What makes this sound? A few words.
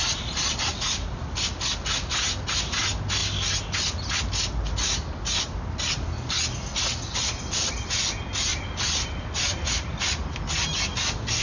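spray can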